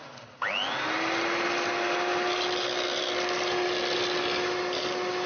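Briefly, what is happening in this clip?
Electric hand mixer with wire beaters whisking egg yolks and sugar.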